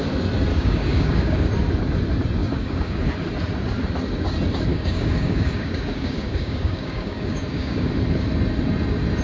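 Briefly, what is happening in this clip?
Freight train's covered hoppers and tank cars rolling past close by: a loud, steady rumble of steel wheels on rail with some clickety-clack.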